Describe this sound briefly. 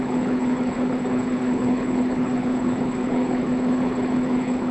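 Steady machine whir with a constant low hum and a thin high whine, unchanging throughout.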